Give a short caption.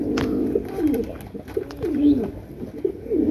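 Pigeon cooing.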